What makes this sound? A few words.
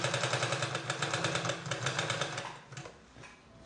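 sewing machine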